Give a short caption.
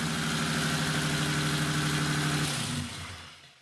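BMW E30 325i's M20 straight-six being started after four years laid up: the starter cranks it, it fires and settles into a steady idle.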